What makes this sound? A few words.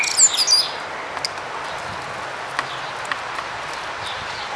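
dunnock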